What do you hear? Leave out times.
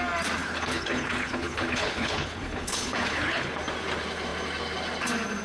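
Toy excavator digging sand: a steady low engine-like hum throughout, with scattered clicks and knocks and a few short whines that rise and fall.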